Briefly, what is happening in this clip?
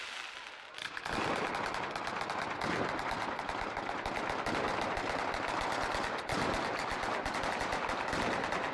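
A long string of firecrackers going off in rapid, continuous cracks. A few separate bangs come first.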